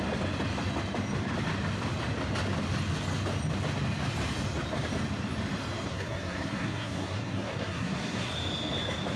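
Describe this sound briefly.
Empty intermodal spine cars of a freight train rolling past: a steady rumble and clickety-clack of wheels on the rails. Brief wheel squeals sound now and then.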